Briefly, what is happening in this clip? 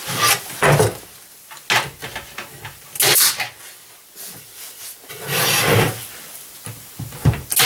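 Small wooden box being handled on a table: a string of wooden knocks and short scrapes as it is turned and set down.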